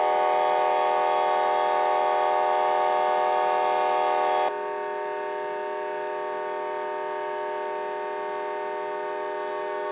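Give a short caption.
A diesel locomotive's air horn sounding one continuous chord of several steady tones without a break, a horn that blared for about three hours.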